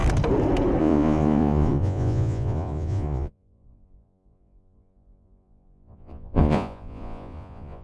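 Dash-cam audio of car crashes: a loud collision with a long rumbling crash that cuts off sharply about three and a half seconds in, then low road noise, then a second sudden loud impact about two-thirds of the way through that fades over the next couple of seconds.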